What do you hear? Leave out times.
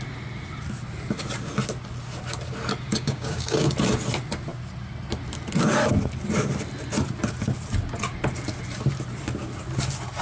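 A cardboard shipping box being opened and unpacked by hand: packing tape cut with a knife and torn, cardboard flaps rustled and knocked a few times.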